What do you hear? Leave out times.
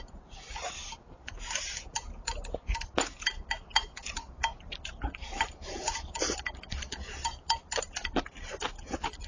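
Wooden chopsticks clicking and scraping against a ceramic bowl in many quick taps as rice is shovelled from the bowl into the mouth, with chewing.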